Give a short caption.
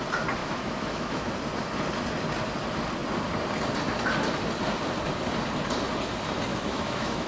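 Hail and heavy rain coming down in a hailstorm: a steady, dense patter of small hailstones and rain on pavement, car and lawn, with now and then a sharper tick.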